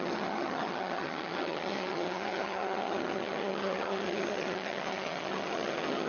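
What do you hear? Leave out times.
Several BriSCA F2 stock car engines running hard together as the cars race around a tight oval, their overlapping engine notes wavering as the cars pass and back off for the bends.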